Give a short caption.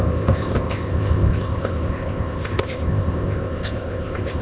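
A steady mechanical hum holding a few fixed tones.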